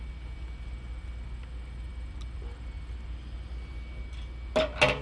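A steady low hum, with a faint click about two seconds in.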